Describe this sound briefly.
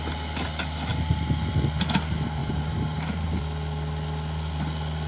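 Hitachi mini excavator's diesel engine running steadily under hydraulic load while the arm and bucket dig, with scattered knocks and clanks from the bucket and linkage.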